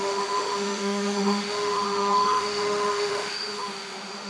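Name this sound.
sander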